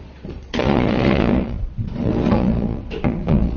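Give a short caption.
Handling sounds in a small room: rustling with a run of sharp knocks and clicks.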